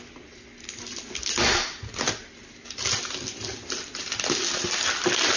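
Clear plastic shrink wrap crinkling as it is peeled off a metal tin case by hand. There is a sharp crackle about a second in, then continuous crinkling from about halfway.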